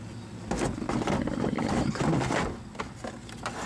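Hard plastic clicks, knocks and rattles as a 1998 Saturn SL2's instrument cluster is worked loose and pulled out of the dashboard. There is a quick run of them from about a second in, and a few more near the end.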